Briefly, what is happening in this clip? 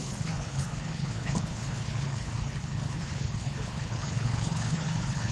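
A steady low engine hum, with faint scattered clicks.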